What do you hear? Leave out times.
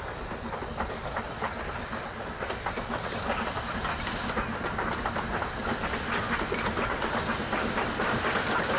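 BR Standard Class 9F 2-10-0 steam locomotive approaching and passing with a train of coaches.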